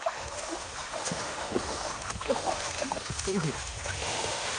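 A steady wash of shallow seawater at the shoreline, with a few brief faint voices.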